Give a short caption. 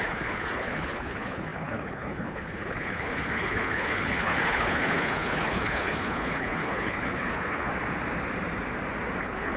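Small sea waves washing on a sandy shore, a steady surging hiss that swells and eases.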